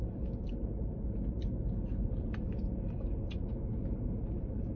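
Close-up chewing of a bone-in chicken wing: wet mouth clicks and a few crisp crackles, roughly once a second, over a steady low hum inside the car.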